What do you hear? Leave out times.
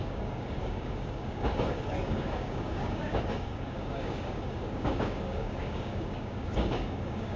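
Mizushima Rinkai Railway MRT300 diesel railcar running.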